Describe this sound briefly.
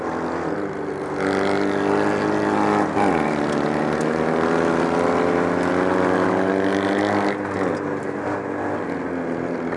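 Kart cross buggy's Citroën 2CV 602 cc air-cooled flat-twin engine at racing speed, heard from the cockpit. The revs climb and fall again and again as the throttle is opened on the straights and lifted for the corners.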